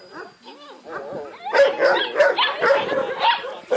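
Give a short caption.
Several dogs barking behind wire fences, many short barks overlapping on and off.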